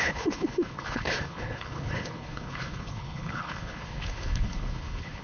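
Steady rush of a flowing river. About half a second in, three short vocal sounds, and a low rumble a little after four seconds.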